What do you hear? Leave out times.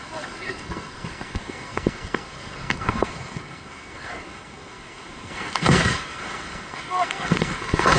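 Whitewater rapids rushing against an inflatable raft.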